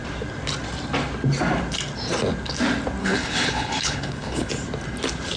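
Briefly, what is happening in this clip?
Close mouth sounds of a person eating rice and chicken curry with her fingers: faint chewing with scattered wet smacks and clicks.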